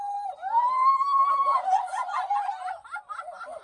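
High-pitched whooping and shrieking from several voices, with laughter: one long call that rises and holds about a second in, then overlapping shouts and giggles.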